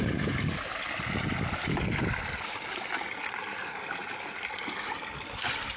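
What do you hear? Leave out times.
Dip net being worked through shallow ditch water and grass: splashing and rustling.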